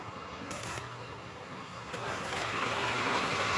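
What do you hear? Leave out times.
Stick-welding arc on thin 0.8 mm steel tube.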